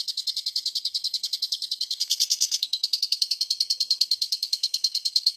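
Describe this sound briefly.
Fischer's lovebird ngekek.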